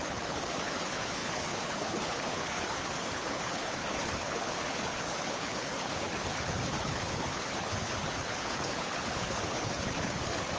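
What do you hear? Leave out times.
Shallow, rocky mountain stream rushing and splashing over boulders and cobbles: a steady, even sound of flowing water.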